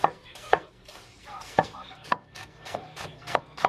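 Kitchen knife chopping cabbage on a cutting board: about eight sharp chops at an uneven pace.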